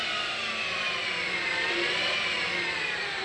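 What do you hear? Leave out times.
VFD-driven CNC spindle motor whining.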